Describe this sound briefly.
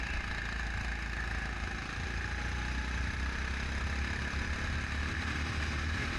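Go-kart engine running under load while lapping, its pitch slowly rising and falling with the throttle through the corners, over a heavy deep rumble that swells and fades.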